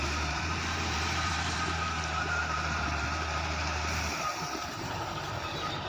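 Komatsu motor grader's diesel engine running under load as it spreads crushed stone, with the gravel crunching and scraping under its blade and tyres. A steady low drone in the engine note drops away about four seconds in.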